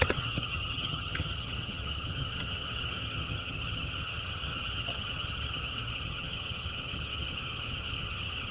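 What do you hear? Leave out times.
Steady chorus of insects: a continuous, shrill high buzz with fainter steady tones beneath it, unchanging throughout.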